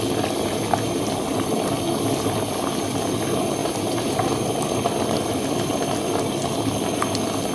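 A pot of soaked whole wheat grains and rice boiling hard in water: steady bubbling at a rolling boil, with a few faint small pops.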